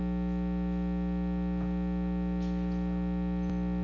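Loud, steady electrical mains hum in the sound system, a buzz made of several unchanging tones, with a faint click near the end.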